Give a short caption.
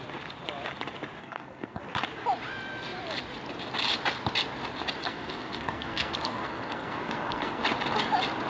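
A football being kicked and dribbled on a hard tarmac court, with scattered sharp knocks of ball touches and shoe scuffs.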